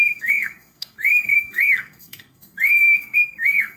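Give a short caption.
Cockatiel whistling a long run of short, arching notes in quick groups of two or three.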